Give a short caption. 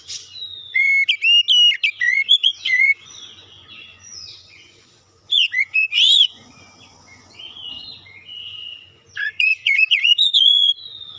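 Oriental magpie-robin singing loudly.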